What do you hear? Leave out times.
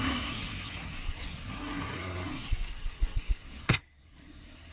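Enduro motorcycle engine revving hard, its pitch rising and falling with the throttle, with knocks and rattles from the bike over rough ground.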